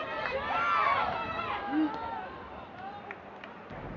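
Several voices shouting and calling out across an open sports field during play, loudest about a second in, with no clear words.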